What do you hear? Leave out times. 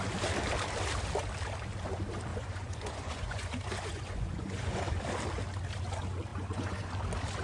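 Marina ambience: wind on the microphone and water noise with many small irregular splashes and knocks, over a steady low hum.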